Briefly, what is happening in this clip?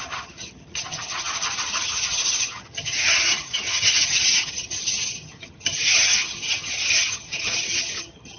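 Hands scooping, pressing and rubbing loose sand in a plastic tub.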